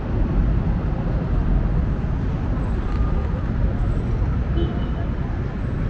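Steady city street noise, mostly a low rumble of traffic.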